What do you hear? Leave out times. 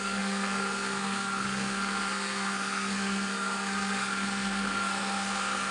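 CNC milling machine's flood coolant hissing and splashing over the workpiece and vise.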